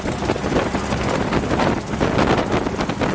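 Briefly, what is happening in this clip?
Open dune buggy driving along a road: its engine running under heavy wind buffeting on the microphone.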